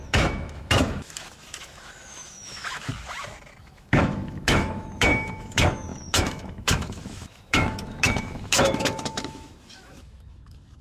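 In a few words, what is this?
hammering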